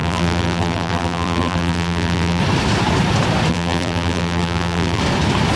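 Many motorcycle engines idling together in a long column waiting to move off, a steady low mass of engine noise.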